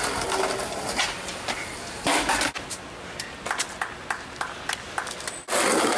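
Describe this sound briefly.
Skateboard on a concrete sidewalk: wheels rolling, with a series of sharp clacks and knocks as the board hits the ground.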